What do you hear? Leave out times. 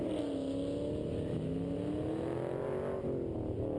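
Turbocharged 2007 Ford Mustang V6 engine idling with a steady low rumble.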